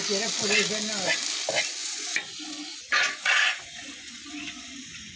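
Metal spatula stirring and scraping small dried prawns and tomato on a flat frying pan, with a light sizzle. Two sharp, loud scrapes come about three seconds in, then the frying goes on more quietly.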